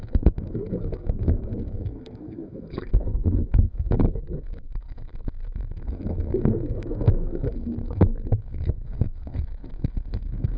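River water heard underwater: a continuous low churning rumble of flowing current, broken by frequent short knocks and clicks.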